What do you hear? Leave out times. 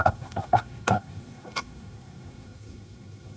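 Minced garlic sizzling in oil in a nonstick frying pan, with a utensil clicking and scraping against the pan as it is stirred.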